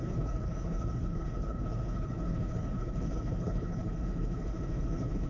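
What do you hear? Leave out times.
Helicopter in flight, its rotor and turbine running steadily, with a constant high whine over a rapid low beat.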